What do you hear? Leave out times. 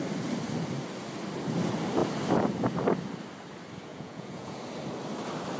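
Sea waves breaking and washing up a sandy beach, with wind buffeting the microphone.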